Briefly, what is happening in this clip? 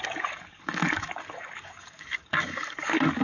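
Water splashing and sloshing.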